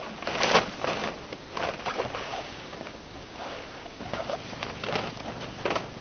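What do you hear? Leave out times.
Heavy canvas tent fabric rustling and scraping as it is handled and adjusted.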